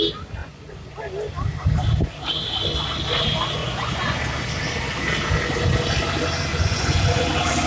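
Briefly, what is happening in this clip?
Voices of people talking mixed with road traffic: motorcycles and vehicles passing.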